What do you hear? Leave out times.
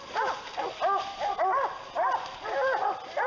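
Hunting hounds baying at a bear they have treed, in volleys of rapid barks.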